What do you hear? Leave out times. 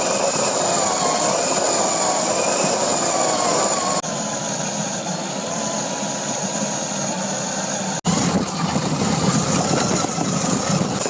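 1/16 Heng Long RC Type 99 tank driving at speed: its Tamiya 540 electric drive motors whine, rising and falling in pitch with the throttle, over the steady rattle of the plastic tracks and road wheels.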